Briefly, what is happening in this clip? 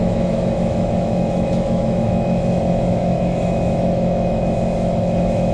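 Steady hum inside a Kawasaki Heavy Industries C151 metro car, several constant tones over a low rumble that neither rise nor fall in pitch. This is the sound of the car's onboard equipment while the train stands still with its doors closed.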